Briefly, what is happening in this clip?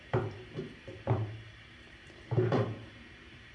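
Glass pot lid clunking and knocking against the rim of a metal pot in several short bursts while it is pressed down and its steam hole is plugged.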